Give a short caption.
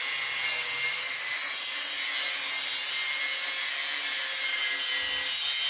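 Angle grinder cutting steel: a steady high whine over a harsh grinding hiss.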